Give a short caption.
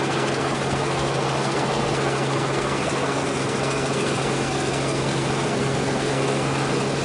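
Model camera helicopter's rotor and motor running steadily, heard from on board: a constant hum over a steady whirr, as it descends to hover low over the ground.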